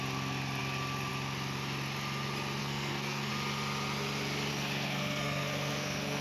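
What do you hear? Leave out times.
John Deere 5039D tractor's three-cylinder diesel running steadily under load as it pulls a disc harrow through dry soil, with a thin whine above the engine that rises slowly in pitch.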